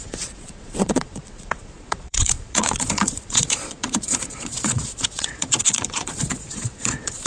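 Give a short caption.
Screwdriver turning the screws that fasten a new heating circulation pump's motor head to its pump body.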